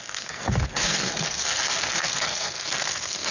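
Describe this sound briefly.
Clear plastic wrapping crinkling and crackling as it is pulled and torn off a package by hand, in fits and starts, with a few dull knocks.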